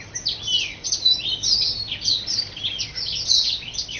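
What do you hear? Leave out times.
Young house finch singing a long, rapid warble of high notes with barely a pause.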